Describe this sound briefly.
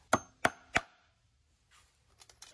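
Hammer driving nails into 2x lumber window frames.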